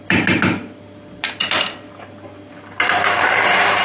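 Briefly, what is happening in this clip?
A few sharp knocks.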